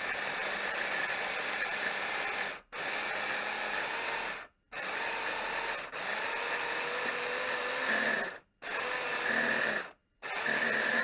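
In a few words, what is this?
food chopper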